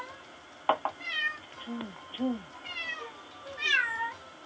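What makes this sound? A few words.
cat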